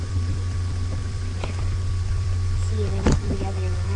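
Steady low electrical hum picked up by the webcam microphone, with one sharp click a little over three seconds in and a faint voice-like murmur near the end.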